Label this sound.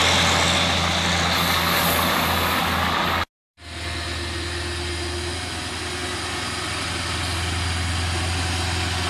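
diesel train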